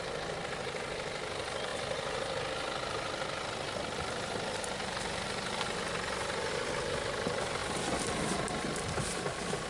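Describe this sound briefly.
Nissan Patrol 4x4's engine running at low speed as it crawls along a rutted dirt track.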